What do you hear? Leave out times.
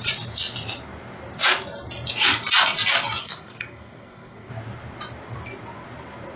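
Trading card packs and cards being handled.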